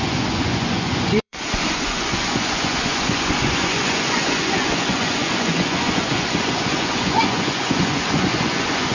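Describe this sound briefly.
Muddy floodwater of a swollen hill stream rushing over rocks, a steady noise of fast-flowing water.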